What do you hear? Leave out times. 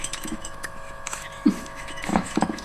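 Pug puppy eating dry kibble from a ceramic bowl: irregular clinks of kibble and teeth against the bowl, with crunching.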